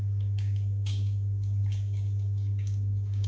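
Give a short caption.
Steady low electrical hum, with faint scattered light clicks and taps over it.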